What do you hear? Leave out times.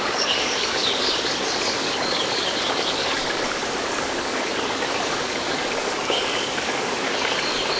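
Steady rush of running water, like a stream.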